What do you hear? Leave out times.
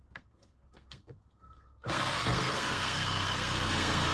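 Reciprocating saw (Sawzall) cutting through a steel nut and bolt fused together by rust.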